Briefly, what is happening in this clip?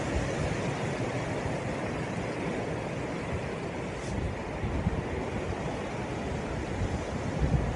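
Snowstorm wind rushing steadily through trees, with gusts buffeting the microphone.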